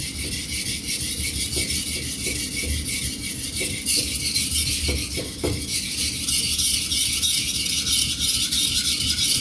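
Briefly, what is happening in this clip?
A carbon-steel-cored kitchen knife is stroked back and forth across an Imanishi Bester #1000 water stone, making a continuous scratchy rasp of steel on stone. The rasp comes from a hard, fast-cutting stone that removes metal aggressively.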